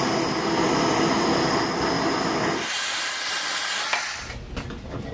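Handheld gas torch hissing steadily as its flame scorches a wooden hammer handle. The hiss thins about three seconds in and fades to a faint hiss near the end.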